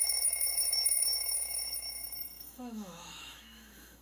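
Wake-up alarm ringing with steady high-pitched tones. It starts suddenly and cuts off after about two and a half seconds, followed by a man's sleepy groan that falls in pitch.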